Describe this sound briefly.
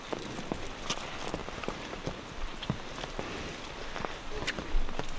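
Dense, irregular crackling and rustling of leaves and branches brushed close to the microphone as people push on foot through thick undergrowth.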